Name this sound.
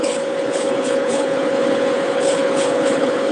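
spray can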